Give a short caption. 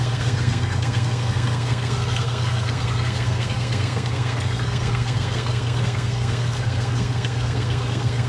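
A steady low hum throughout, under the hiss of chicken adobo sizzling in a wok as its sauce cooks down, with a few faint scrapes of a spatula stirring the pieces.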